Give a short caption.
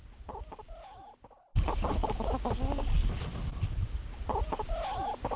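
Several hens clucking close by in short repeated calls, over a low rumble.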